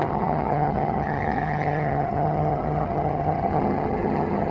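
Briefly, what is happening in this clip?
Onboard sound of a go-kart running hard, its pitch rising and falling over and over as it slows for corners and speeds up out of them. A few short squeals come through along the way.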